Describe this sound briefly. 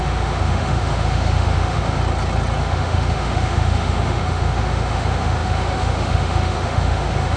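Small industrial 'critter' locomotive's engine running steadily while it shifts a train of cars: a steady low rumble with a faint constant whine above it.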